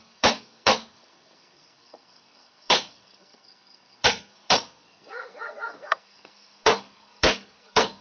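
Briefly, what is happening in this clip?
Hammer driving steel nails into a wooden tabletop: sharp metallic strikes with a brief ring, mostly in quick groups of two to four with short pauses between.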